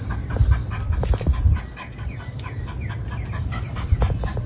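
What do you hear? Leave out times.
Chihuahua whining in short rising cries and panting, the dog having scented an opossum hiding in the car's engine bay.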